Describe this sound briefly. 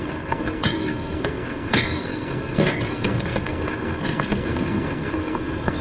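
Screwdriver working a small screw out of a CPU fan's heatsink mount: scattered light metallic clicks and taps.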